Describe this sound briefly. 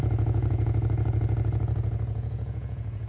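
Yamaha YZF-R7's parallel-twin engine idling steadily through an aftermarket Yoshimura silencer, just after being started.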